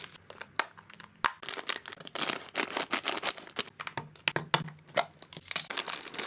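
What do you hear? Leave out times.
Hamster treats being unpacked into plastic storage boxes: plastic snack packets crinkling, dry pieces pouring and rattling into the boxes, and sharp clicks of hard plastic.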